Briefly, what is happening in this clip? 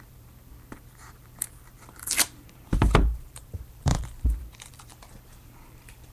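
A trading-card box being opened by hand: wrapping tears and crinkles, with several sharp knocks of the box and its contents against the table.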